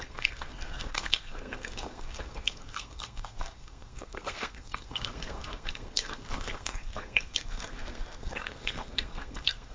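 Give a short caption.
Close-miked eating of spicy crayfish: the shells are bitten and cracked and the meat chewed, in a dense, irregular run of crunches and clicks.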